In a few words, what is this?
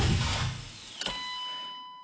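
car engine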